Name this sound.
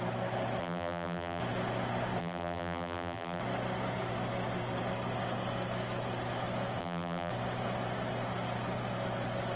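tractor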